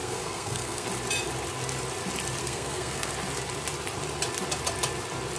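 Sliced onions, curry leaves and garlic and ginger paste sizzling steadily in hot oil in a wok, with scattered small crackles, over a low steady hum.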